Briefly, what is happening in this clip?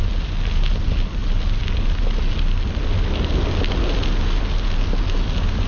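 Wind buffeting a moving camera's microphone, a heavy steady rumble, with the hiss of bicycle tyres rolling on a sandy dirt road.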